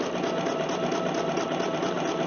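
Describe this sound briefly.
Bernina 770 QE sewing machine stitching a straight quarter-inch seam.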